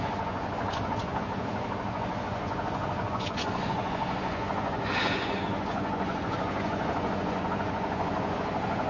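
Boat engine running steadily with a low, even drone, with a brief hiss about five seconds in.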